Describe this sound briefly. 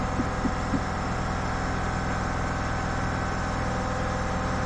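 Steady drone of a running workshop air compressor.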